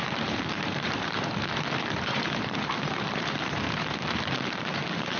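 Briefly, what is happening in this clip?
Steady rain falling, with many individual drops ticking close by and a few louder taps.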